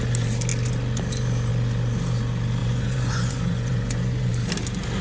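Small 6-horsepower outboard motor running steadily at trolling speed, a low even drone that dips briefly near the end. Light clicks and knocks sound over it.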